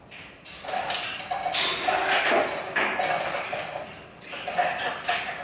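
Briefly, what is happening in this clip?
Blue-and-gold macaw squawking and calling over and over in loud, uneven bursts.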